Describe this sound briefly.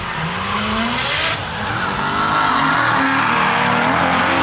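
Drift cars sliding in tandem: engines revving up and down with the throttle over the squeal of spinning tyres.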